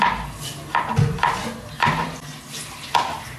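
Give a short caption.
A kitchen knife chopping on a cutting board.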